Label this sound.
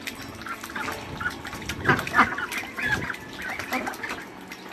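duck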